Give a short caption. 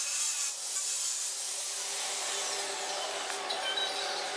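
Bench drill press running with a small twist drill cutting into a brass block. A steady motor hum sits under a hissing cutting noise, which swells and eases a few times as the bit is fed into the metal.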